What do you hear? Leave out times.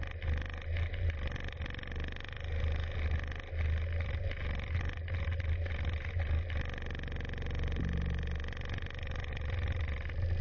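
Norton 750 Commando's parallel-twin engine running loud and low as the bike rolls slowly.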